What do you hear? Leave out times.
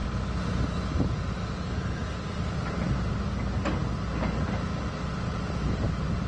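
Hitachi Zaxis 280 crawler excavator's diesel engine running steadily while the boom and arm are worked, with a few sharp knocks.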